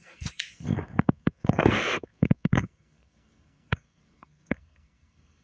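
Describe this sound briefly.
Handling noise.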